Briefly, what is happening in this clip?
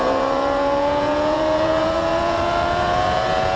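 Onboard sound of a Formula Predator's PC015 race car's engine driven hard on track.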